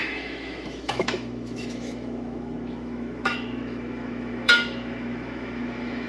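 Metal kitchenware clinking: a handful of sharp, ringing clinks of a utensil against a pot, the loudest about two-thirds of the way through, over a steady low hum.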